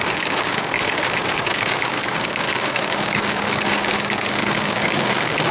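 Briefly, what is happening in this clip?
Steady rain falling, with many separate drops heard as light ticks close to the microphone.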